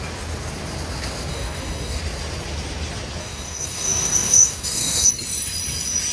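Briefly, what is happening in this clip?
A CSX freight train's autorack cars rolling past, with a steady low rumble and high-pitched wheel squeal coming and going.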